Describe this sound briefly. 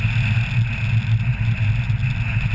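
Car on the move with steady engine and road noise.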